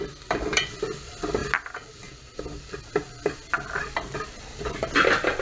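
Bacon, garlic and onion sizzling in an open pressure cooker while a spoon stirs them, scraping and knocking against the pot in irregular strokes.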